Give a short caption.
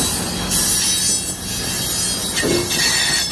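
Freight cars rolling slowly past at close range, their steel wheels squealing and screeching on the rails over a steady low diesel drone.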